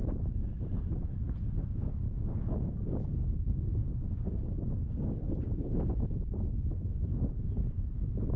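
Wind buffeting the microphone: a loud, steady low rumble with constant flutter.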